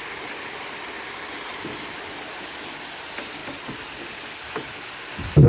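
Steady rushing of flowing water, with a few faint clicks and one loud, low thump just before the end.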